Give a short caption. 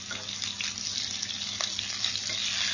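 Fish pieces sizzling as they shallow-fry in hot oil in a nonstick pan, with a few light clicks of metal tongs as the pieces are turned over.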